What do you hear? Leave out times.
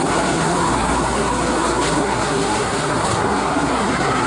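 Heavy loaded Mitsubishi Fuso tractor-trailer driving past on a toll road: a steady rumble of its diesel engine and tyres on the road surface.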